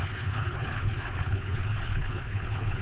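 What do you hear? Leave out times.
Motorcycle engine running at a steady cruising speed, with wind rushing over the helmet-mounted microphone.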